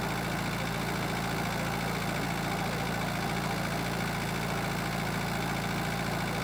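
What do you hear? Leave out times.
Tractor engine running steadily at constant speed, driving a water pump through a large suction hose; an even low hum that doesn't change.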